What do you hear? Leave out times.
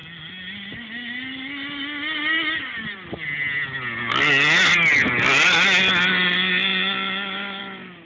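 26cc two-stroke petrol engine of a large-scale FG radio-controlled monster truck, fitted with a home-made tuned exhaust pipe, running under throttle as the truck drives. The engine note climbs, drops back.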